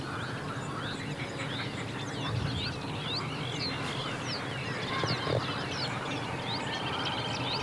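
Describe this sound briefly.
Many wetland birds calling and singing together.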